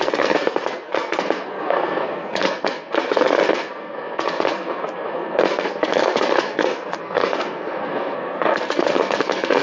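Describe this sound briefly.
Fireworks going off.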